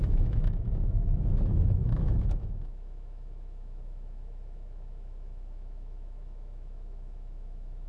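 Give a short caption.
Car driving on a gravel road, heard from inside the cabin: a loud low tyre and road rumble with stones clicking and pinging against the car.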